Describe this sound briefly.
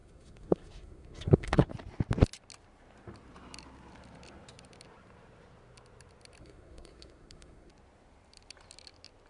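Handling noise as a handheld camera is moved about a truck cab.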